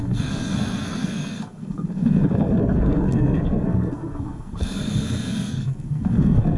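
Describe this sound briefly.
Scuba diver breathing underwater through a regulator. Each breath is a short hiss of inhaling.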